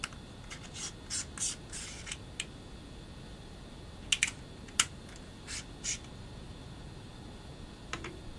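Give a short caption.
Hands handling the GoPro's packaging.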